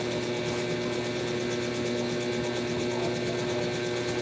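A steady mechanical hum with a few held tones and a soft hiss, unchanging throughout, like a motor or appliance running in the room.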